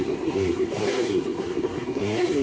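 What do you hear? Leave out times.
Benelli TRK 251's single-cylinder engine being revved in repeated throttle blips, the pitch rising and falling again and again.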